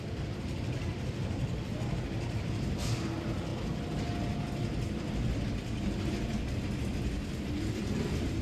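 A ghost train dark-ride car running along its track: a steady mechanical rumble and clatter, with a sharper click a little over two and a half seconds in.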